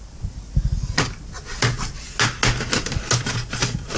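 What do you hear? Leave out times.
Plastic clips of an HP Pavilion 15 laptop's bottom case clicking loose as a plastic pry tool is worked along the seam.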